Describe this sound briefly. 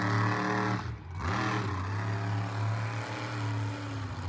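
Monster truck engine revving hard and dropping back again and again, its pitch climbing and falling with each blip of the throttle.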